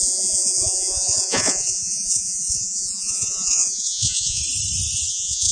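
A steady high hiss, with a few faint low knocks and rustles underneath and one short click.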